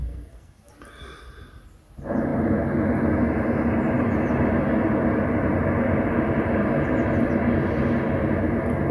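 A low thump at the start, then a steady rumbling noise that starts suddenly a little over one and a half seconds in and carries on unchanged.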